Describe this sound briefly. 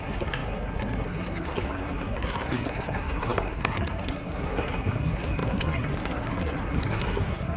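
Steady wind rumble on the microphone over moving water, with a few faint clicks and knocks from handling the fishing rod and reel during the fight with a hooked fish.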